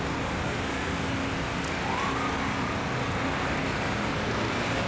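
Steady city street traffic noise, with a faint short tone that rises and falls about two seconds in.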